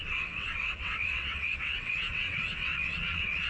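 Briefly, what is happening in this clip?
A chorus of many frogs calling at once: an unbroken mass of fast, high-pitched pulsing calls overlapping one another.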